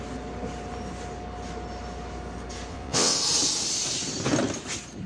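MAZ-105 city bus running at a stop with a steady low rumble and a faint steady tone. About two-thirds of the way in, a sudden loud hiss of compressed air as the pneumatic folding doors open, fading off, then a sharp knock a little over a second later.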